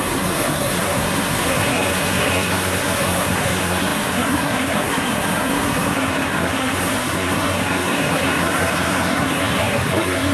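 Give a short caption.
Yanmar YH850 rice combine harvester's diesel engine running steadily under load as the machine cuts and threshes rice, a continuous drone of engine and machinery.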